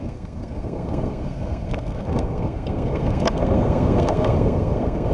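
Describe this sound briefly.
Wind buffeting the microphone during a fast mountain bike descent on a dry dirt trail, over a rumble of tyres on loose gravel. Scattered sharp clatters come from the bike over rocks and bumps.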